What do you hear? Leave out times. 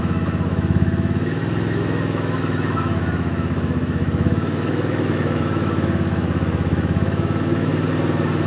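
Side-by-side UTV engine running as it drives along a dirt trail, the throttle opened and eased a few times, with a few sharp clicks.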